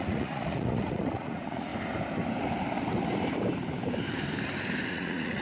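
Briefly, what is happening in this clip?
A steady, loud engine drone with a fluctuating rumble underneath, continuing without a break.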